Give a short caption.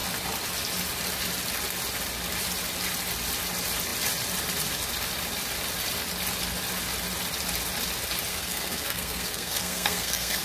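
Thin-sliced marinated beef sizzling as it sears in hot oil in a frying pan over medium-high heat, a steady hiss. A few sharp clicks of metal tongs against the pan.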